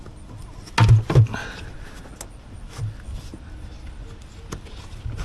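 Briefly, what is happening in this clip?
Irregular clicks, clinks and knocks of hand tools and engine parts being handled during reassembly.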